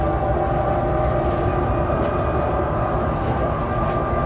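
Cabin noise inside a BredaMenarinibus Avancity city bus under way: a steady engine and road drone with a whine that holds one pitch.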